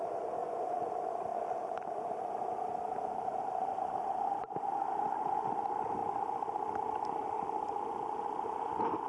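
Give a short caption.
Flowing river water heard from underwater through a submerged camera.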